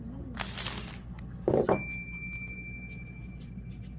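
Paper and plastic wrapping crinkling, then two sharp knocks as a steel chainsaw clutch drum is set down on a wooden table, leaving a high metallic ring that lingers for a couple of seconds.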